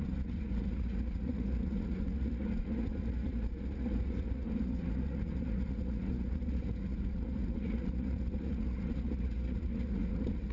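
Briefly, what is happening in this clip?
Renault Clio 16S rally car's engine running hard under load, heard from inside the cabin with loud road and mechanical noise. The engine note holds fairly steady, with a few small steps in pitch.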